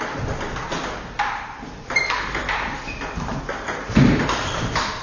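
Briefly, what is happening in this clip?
Table tennis rally: the celluloid ball clicks in quick succession off rubber bats and the table top.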